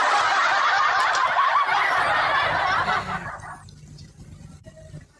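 Laughter breaks out loudly right after a joke, a dense mass of laughing that lasts about three and a half seconds and then dies away.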